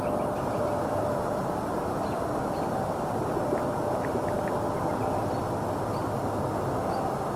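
Steady, faint outdoor background hiss, with a few faint short high chirps and a single soft tap about three and a half seconds in.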